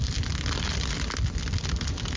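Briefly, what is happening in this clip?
Dry grass burning: dense, irregular crackling and popping of the flames over a steady low rumble.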